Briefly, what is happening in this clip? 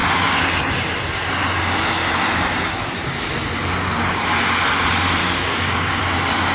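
Single-disc rotary floor scrubber running steadily with a constant motor hum, its brush scrubbing a soapy, foam-covered rug.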